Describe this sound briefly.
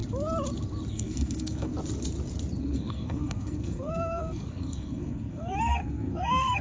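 Baby macaque calling.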